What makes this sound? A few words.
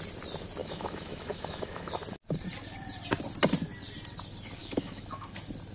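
rooster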